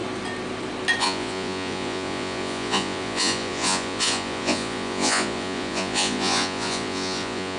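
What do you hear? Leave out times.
Metal slotted spoon clinking, knocking and scraping against a black kadai as bread upma is served out of it, in irregular taps.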